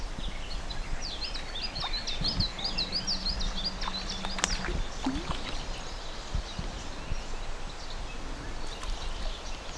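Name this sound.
wind and birds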